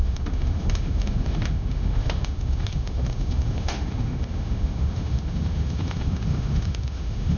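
Wood fire crackling in a fireplace: irregular sharp pops and snaps over a steady low rumble.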